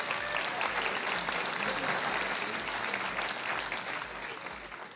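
Large audience applauding and laughing in a conference hall, a dense patter of many hands clapping that fades away near the end.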